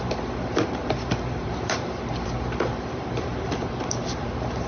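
Three sharp clicks about a second apart, with a few fainter taps, from hands handling something below the picture, over a steady low hum.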